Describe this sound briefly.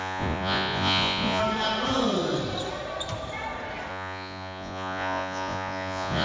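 A basketball bouncing on a wooden gym court as players dribble, with players and spectators shouting and calling out in an echoing hall.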